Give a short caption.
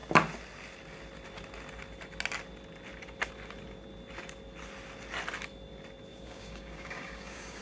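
Stiff paper petals rustling and crinkling as they are handled and shaped, with scattered clicks and a few sharper knocks.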